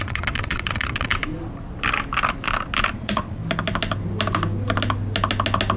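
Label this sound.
mechanical keyboard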